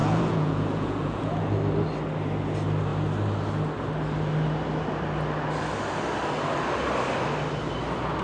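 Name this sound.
traffic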